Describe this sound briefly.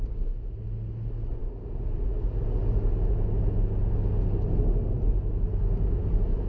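Mercedes-Benz SLK 55 AMG's V8 engine pulling away through the gears.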